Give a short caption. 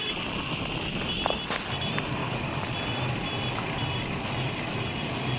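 Motorbike riding through city traffic: steady engine and road noise mixed with wind on the microphone. Short high-pitched beeps come and go.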